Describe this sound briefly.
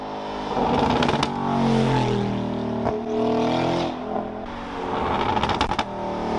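Mercedes-AMG G63's tuned 5.5-litre twin-turbo V8 accelerating hard through a full Quicksilver exhaust. Its pitch climbs through each gear and drops back at each shift.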